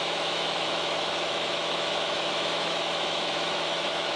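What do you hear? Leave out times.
Single-engine light aircraft's four-cylinder Lycoming O-320 engine and propeller running at steady climb power, heard inside the cabin of a Grumman AA-5A Cheetah: an unchanging drone of several tones under a strong hiss.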